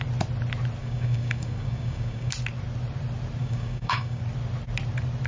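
A few light clicks from a cosmetic pump bottle of face primer being pressed, the clearest about two and a half seconds in and again a second and a half later, over a steady low hum.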